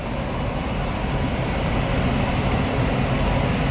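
HO-scale model trains running on the layout's track: a steady rumbling rattle of wheels and motors on the rails, growing gradually louder.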